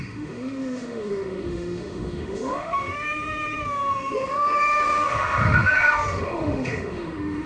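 Domestic cats yowling in an aggressive standoff. A lower wavering howl comes first, then about a second later a long, drawn-out caterwaul that rises and falls in pitch for about four seconds, loudest near its end.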